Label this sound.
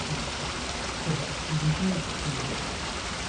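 stream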